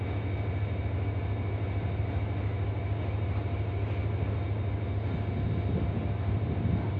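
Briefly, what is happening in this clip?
Diesel engine of a standing passenger train idling steadily, with a constant hum and several held tones and no change in level.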